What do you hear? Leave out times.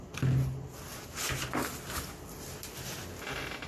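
Artificial flower stems handled and worked into a floral arrangement.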